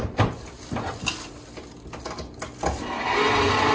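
A few light knocks and clicks of things handled on a kitchen counter, then about a second of steady rustling near the end as paper towel is pulled off the roll.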